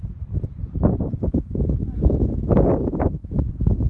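Wind rumbling on the microphone, with irregular bursts of indistinct vocal sound, loudest a little past the middle.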